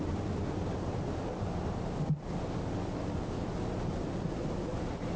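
Wind blowing on a camcorder microphone outdoors: a steady, loud rushing noise with a few brief dips.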